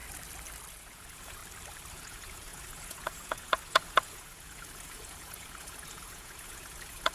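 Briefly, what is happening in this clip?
A stream running steadily.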